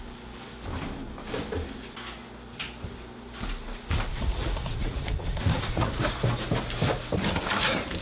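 Knocks, bumps and handling noises of someone moving about a room and opening doors. A low steady hum comes in about four seconds in and the sound gets louder.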